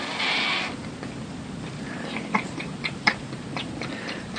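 Exotic Persian cat making wet tongue clicks and smacks, sharp and irregular at about two or three a second, as its back is scratched. A short rushing, breathy noise comes first, fading out after about a second and a half.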